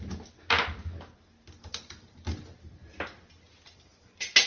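Scattered light clicks and taps from a metal radiator bracket and plastic wall fixings being handled and pressed against a wall. A few single clicks come spread out, then a quicker, louder cluster near the end.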